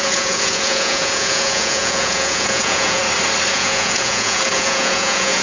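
Trailer concrete mixer pump running: a steady, loud machine noise with a constant whine through it.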